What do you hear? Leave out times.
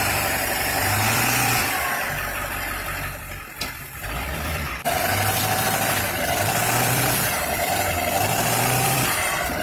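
Ford Excursion SUV's engine revving in repeated surges under heavy load as it pushes a parked car along bumper-to-bumper.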